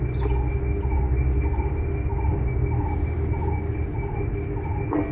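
Insects chirping in repeated short high pulses over a low steady hum, with one sharp knock about five seconds in, the wooden pole striking the aluminium pot, ringing briefly.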